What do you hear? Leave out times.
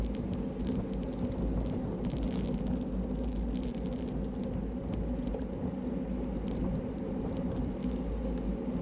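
Steady wind rush on a handlebar-mounted camera's microphone, mixed with tyre and road noise from a racing bicycle at speed, with a few faint ticks.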